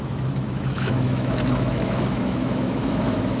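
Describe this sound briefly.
Boat engines running steadily as motor boats pass on the water, with water wash and wind on the microphone.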